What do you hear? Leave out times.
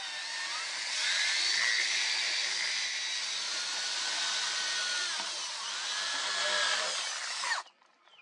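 An angle grinder runs briefly on a steel ferrule.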